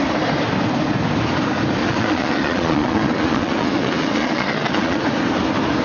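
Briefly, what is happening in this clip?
Double-stack intermodal freight train's container-laden well cars and trailers rolling past, a loud steady steel-wheel-on-rail noise.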